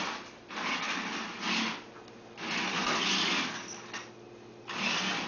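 Toy remote-control car's small electric motor whirring in about five short bursts, with pauses between, as it is driven back and forth.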